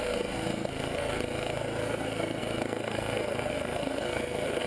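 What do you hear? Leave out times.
Air-ambulance helicopter hovering close by while it edges in to land: steady rotor beat and turbine noise.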